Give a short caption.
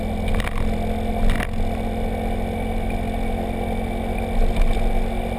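Motorcycle riding at a steady pace, its engine holding an even note under wind noise on the microphone.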